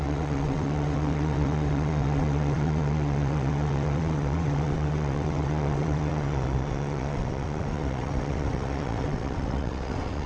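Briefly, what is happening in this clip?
Freightliner Classic semi's Detroit Diesel engine and exhaust stack running steadily at highway speed, heard from outside the cab with wind rush on the microphone.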